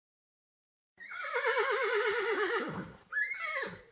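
Horse whinnying: a long, quavering call that slowly falls in pitch, starting about a second in, followed near the end by a second, shorter call that rises and falls.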